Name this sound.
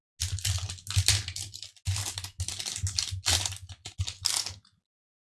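foil wrapper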